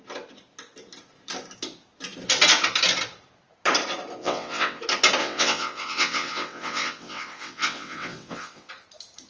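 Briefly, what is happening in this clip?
Hand tools and small metal parts clicking, clinking and rattling irregularly as a power door lock actuator is fitted inside a car door.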